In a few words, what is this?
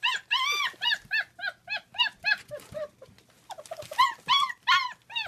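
puppy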